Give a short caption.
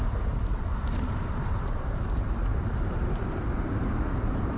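Riding sounds of an early-1970s Peugeot UJ-10 10-speed bicycle: a steady low rumble of tyres and wind on the microphone, with scattered light clicks and rattles.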